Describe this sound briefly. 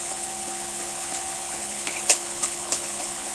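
A steady low electrical hum.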